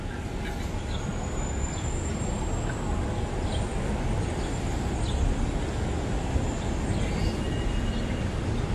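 Steady low rumble of city street traffic, with a thin high whine for a second or so and a few faint high chirps over it.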